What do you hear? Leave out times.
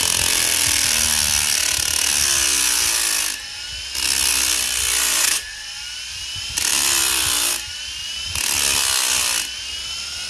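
Washing-machine motor spinning a red polishing wheel in a drill chuck, with rusty pliers pressed against the wheel again and again.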